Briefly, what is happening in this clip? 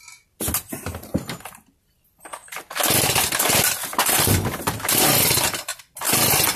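Handling noise.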